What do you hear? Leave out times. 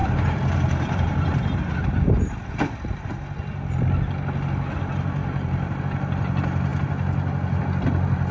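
Diesel engine of a small Komatsu bulldozer running under working load, rising and easing in a repeating cycle.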